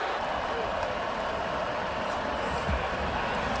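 Stadium crowd noise: a large crowd's steady din of many voices, even in level throughout.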